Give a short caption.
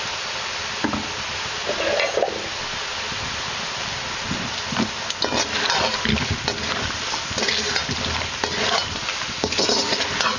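Chicken pieces sizzling in hot oil in a wok, a steady hiss.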